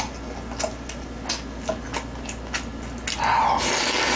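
Mouth sounds of eating: scattered wet chewing clicks and smacks, then about three seconds in a loud noisy slurp lasting over a second as a new mouthful goes in.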